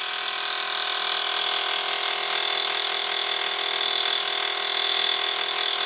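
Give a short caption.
Milling machine running steadily while a dovetail cutter machines a cast iron cross slide.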